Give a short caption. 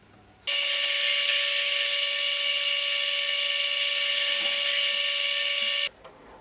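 Metal lathe running, its chuck spinning at speed.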